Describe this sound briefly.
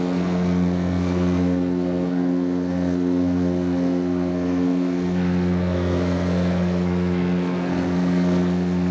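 Piper Seneca II's twin turbocharged Continental six-cylinder engines and propellers at takeoff power, heard inside the cabin through the takeoff roll and climb.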